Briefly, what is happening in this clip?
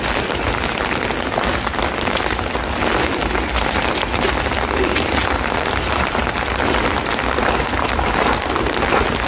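Steady rain falling, with scattered drops ticking on a hard surface.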